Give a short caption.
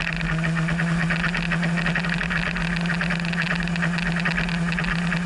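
VéloSoleX moped's small two-stroke engine running hard, heard from on board the bike. Its note drops and climbs back several times.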